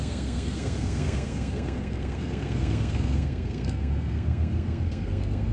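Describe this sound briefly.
Bus engine and road noise heard from inside the moving bus.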